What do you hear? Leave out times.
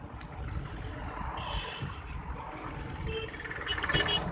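Road traffic heard from a moving bicycle, with wind rumbling on the microphone and a few short high tones.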